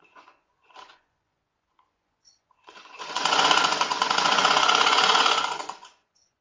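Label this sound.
sewing machine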